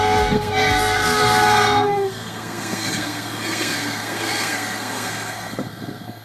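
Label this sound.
train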